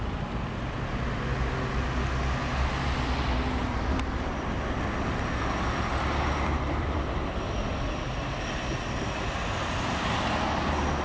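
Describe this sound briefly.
City street traffic at a road and tram junction: cars, trams and an articulated diesel city bus passing.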